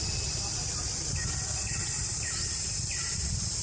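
Steady high-pitched drone of insects in the trees, with wind rumbling on the microphone. Four short falling chirps come in the middle.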